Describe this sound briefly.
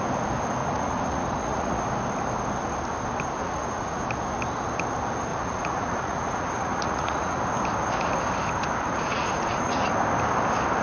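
Insects calling.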